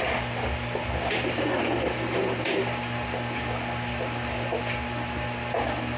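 Broom sweeping a tiled floor: light scratchy strokes with a few short knocks, the sharpest about two and a half seconds in, over a steady low hum.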